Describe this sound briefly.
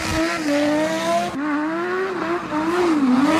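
Lamborghini Gallardo's V10 engine revving up and down repeatedly as the car drifts.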